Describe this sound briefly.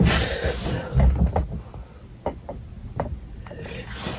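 Someone eating a seafood boil: scattered short clicks, knocks and mouth sounds from handling and eating shellfish.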